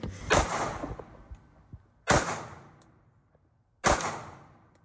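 Three handgun shots fired one at a time, evenly spaced about a second and three-quarters apart, each a sharp crack followed by a short fading echo.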